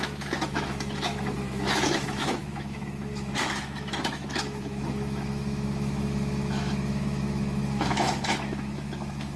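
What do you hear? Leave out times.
Kubota mini excavator's diesel engine running steadily, with frequent sharp cracks and knocks scattered through as it works clearing trees and brush.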